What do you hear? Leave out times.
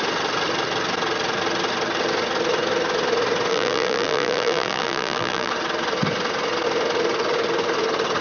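Diesel engine of a Caterpillar 426 backhoe running under load while it moves and sets a roughly 3,700-pound concrete block hung from its front loader bucket. A whining tone comes and goes several times over the steady engine note.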